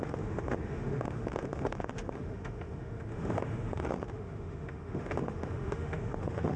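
Steady low wind rumble on the microphone, with a dense scatter of short sharp crackling clicks.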